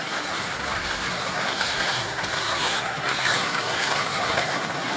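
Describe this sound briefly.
HDX T9.8 BMS two-stroke outboard motor running steadily as it drives an inflatable boat across the water.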